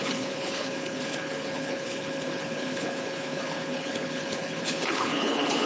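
Canon iR5000 photocopier running a print job: a steady machine hum with a constant faint tone. About five seconds in it grows louder and a higher whine joins.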